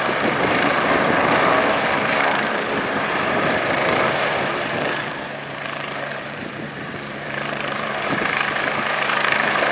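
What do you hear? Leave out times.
AgustaWestland AW109SP Grand New helicopter hovering and lifting off at close range, its twin Pratt & Whitney PW207C turboshafts and main rotor running loud and steady.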